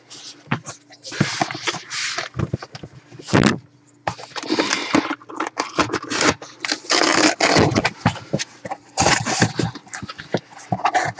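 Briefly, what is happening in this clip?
Cardboard shipping case being handled and opened by hand: irregular scraping, crackling and rustling of the cardboard flaps and packing tape, with short knocks of the box on the table. A faint steady hum runs underneath.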